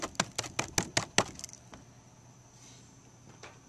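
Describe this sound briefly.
Paper-wrapped ammunition packets being handled inside an opened metal spam can.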